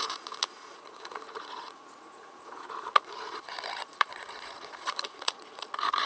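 Hand groover cutting a stitch channel into a leather midsole: faint scraping strokes in a few spells, with scattered small clicks.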